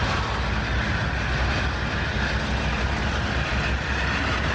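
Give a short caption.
Union Pacific empty coal train passing close by.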